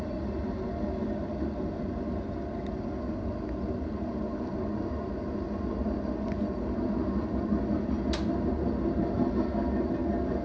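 BNSF intermodal freight train's cars rolling past, a steady rumble of wheels on rail that swells slightly in the second half, with one sharp click late on.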